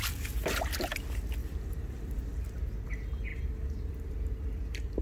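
Small fish splashing in shallow water inside a cut-open plastic jerrycan, with one sharp slap about a second in and a few lighter splashes and clicks.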